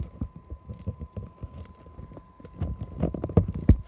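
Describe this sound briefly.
Storm wind gusting against the phone's microphone.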